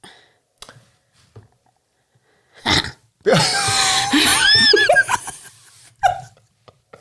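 A person's stifled laugh, heard as a strange vocal noise: a short sudden burst of breath about two and a half seconds in, then a breathy, strained sound with a wavering, gliding pitch for about two seconds.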